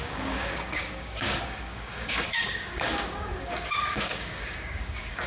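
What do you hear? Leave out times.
BMX bike being ridden on concrete skatepark ramps: scattered sharp knocks and clacks of the wheels and frame against the concrete.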